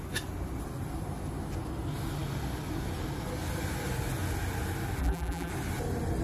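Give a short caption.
Steady construction noise.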